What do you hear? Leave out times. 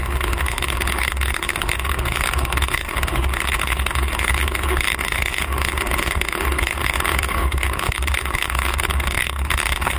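Wind buffeting a moving action camera's microphone with steady road rumble, a constant low rushing noise while riding along a road at speed.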